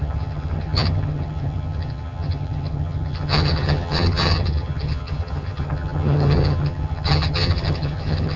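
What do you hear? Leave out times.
Honda ADV150 scooter's 150 cc single-cylinder engine running as it rides slowly over a rough dirt track, under a heavy low rumble of wind on the microphone.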